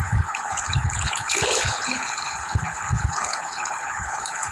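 Lukewarm milk pouring from a steel pot into a glass bowl as the bowl fills, with a few soft low thumps.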